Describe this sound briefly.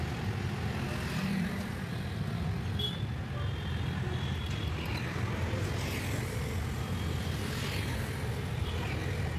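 Road traffic: a steady low rumble of passing vehicles with a few short horn toots.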